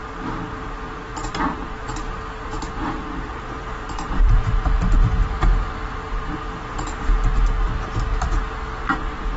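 Irregular keystrokes and clicks on a computer keyboard, over a faint steady hum.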